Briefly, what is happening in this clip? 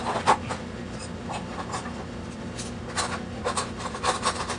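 Metal kitchen utensils and dishes clinking and clattering in irregular bursts as they are handled and put away, over a faint steady low hum.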